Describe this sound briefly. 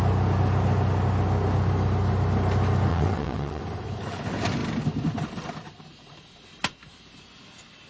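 Piper Warrior's four-cylinder piston engine running steadily at idle.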